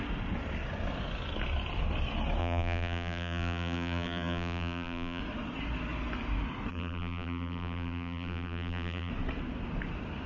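Road traffic on a city street: a vehicle passes close by about three seconds in, its tyre and engine noise swelling and then fading. Underneath is a steady low rumble of traffic.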